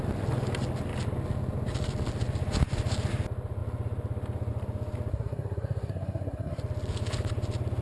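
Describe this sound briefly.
Honda ATV engine running steadily while riding a trail.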